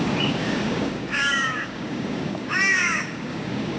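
A crow cawing: two loud, arched calls about a second and a half apart, then a fainter third near the end, over a steady low outdoor rumble.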